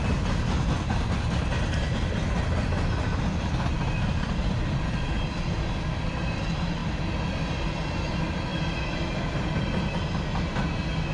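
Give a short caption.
Empty coal hopper cars of a freight train rolling past at close range: a steady rumble and clatter of steel wheels on the rails.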